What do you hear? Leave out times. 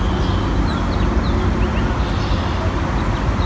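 Outdoor ambience: a steady low hum with faint, short bird chirps scattered through it.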